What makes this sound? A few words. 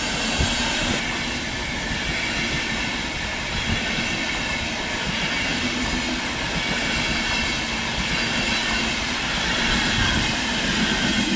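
passenger train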